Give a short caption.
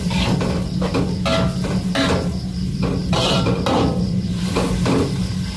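Metal spatula scraping and knocking against a wok in quick irregular strokes as mushrooms are stir-fried, over a faint sizzle of frying.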